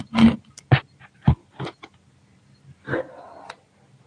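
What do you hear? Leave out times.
Pigeon wings flapping in a short flurry as a bird flies across the loft.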